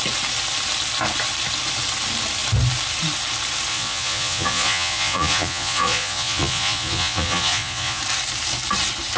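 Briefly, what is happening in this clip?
Pork pieces and red curry paste sizzling in a nonstick frying pan while a wooden spatula stirs and scrapes through them, with irregular clicks and knocks of the spatula against the pan.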